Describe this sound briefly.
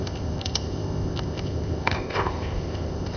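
Scattered light clicks and taps of white metal frame tubes and their fittings being handled and pushed together, over a steady low hum.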